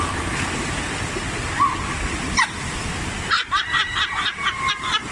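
Water rushing and splashing through the splash-out channel of a tube water slide as riders on inflatable rings come down. There are a few short cries early on, and from a little past halfway several high voices shriek.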